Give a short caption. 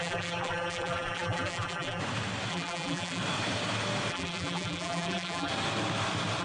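Märklin H0 model freight train of hopper wagons running along the track: a steady running noise of small wheels on the rails and the locomotive's motor.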